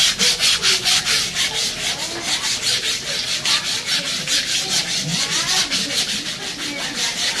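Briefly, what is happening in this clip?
A brush scrubbing a motorcycle during a wash.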